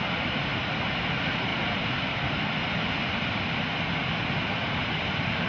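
Whitewater rapids of the Siang River rushing steadily.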